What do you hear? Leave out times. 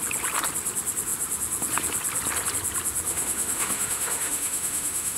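Insects chirping in a steady, high-pitched chorus of rapid, even pulses, with faint scattered splashes of a person wading through shallow swamp water in waders.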